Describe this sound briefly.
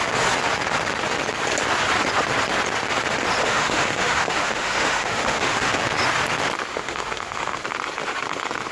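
Rain drumming on a tent's nylon fly and the tarp stretched over it, a dense, steady patter of drops.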